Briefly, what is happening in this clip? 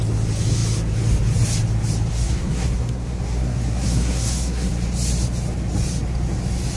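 Cabin noise in a BMW X6 driving over a muddy, rutted off-road track: a steady low rumble of engine and tyres with intermittent hissy swishes.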